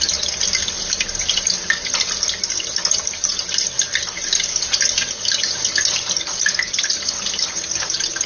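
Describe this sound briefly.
Flush water from a heating circuit being desludged, pouring out of a braided hose into a tub in a steady splashing stream.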